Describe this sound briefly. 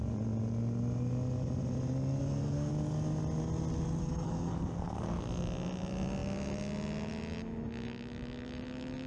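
Kawasaki Ninja ZX-6R's inline-four engine heard from the bike, with wind noise on the microphone.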